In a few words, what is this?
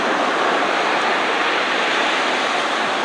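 ocean waves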